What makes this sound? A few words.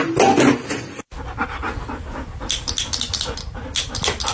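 dog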